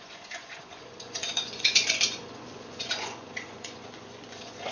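Metal cans clinking and clattering on a workbench while pine cones are rinsed in acetone, with a burst of clatter about one and a half seconds in. A faint steady hum starts about a second in.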